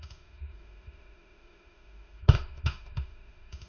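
About five sharp clicks from a computer's keyboard and mouse as a patch is edited, spaced irregularly, the loudest about two and a half seconds in.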